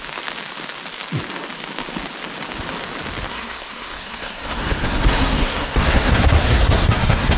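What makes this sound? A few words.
snowstorm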